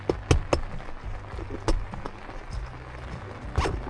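Tent door zipper and fabric being worked by hand: a few sharp clicks in the first two seconds and a short zipping rasp near the end, the zipper having gone bad. A faint low steady hum runs underneath.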